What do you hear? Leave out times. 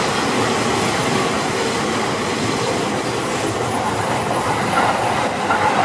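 JR East electric commuter trains passing close by on several tracks: a steady running noise of wheels on rail.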